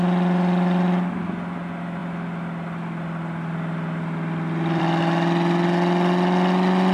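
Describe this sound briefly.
1993 Chevrolet Corvette's V8 engine and exhaust heard from inside the cabin, pulling up through the revs.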